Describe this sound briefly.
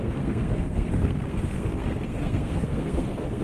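Strong monsoon wind buffeting the microphone: a loud, steady, low rumble that swells slightly with the gusts.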